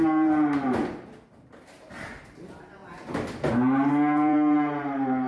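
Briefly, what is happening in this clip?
Cattle mooing loudly.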